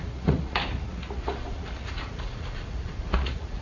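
Light knocks and taps of a small plastic-framed solar panel being handled on a carpeted console: the sharpest right at the start and about three quarters of a second in, another a little after three seconds. A low steady hum lies underneath.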